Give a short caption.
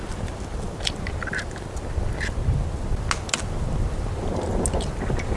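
Someone eating.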